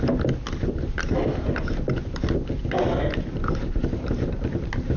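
Hand screwdriver turning screws down into the piston cap drive assembly of a Clack WS2 water softener valve: faint, irregular small clicks.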